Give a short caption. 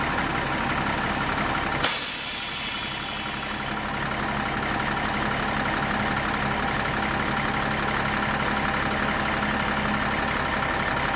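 International 4800 dump truck's diesel engine running steadily while the dump body is worked.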